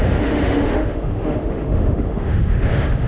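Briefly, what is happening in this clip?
Wind buffeting the microphone of a skier's camera while skiing downhill, a steady low rumble.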